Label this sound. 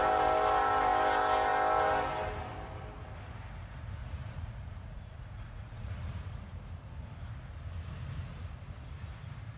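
train horn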